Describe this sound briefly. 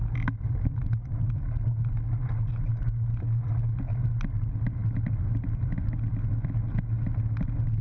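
Cyclocross bike ridden over bumpy grass, heard from a camera on the rider: a steady low rumble with frequent clicks and rattles.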